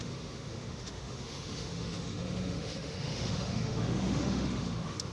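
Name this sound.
vehicle engine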